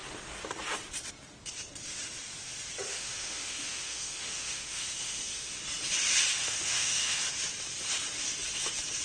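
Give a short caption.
Baking soda crushed by hand: a long stretch of steady soft hissing crunch.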